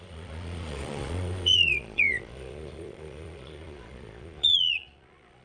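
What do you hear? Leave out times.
Orange-headed thrush singing.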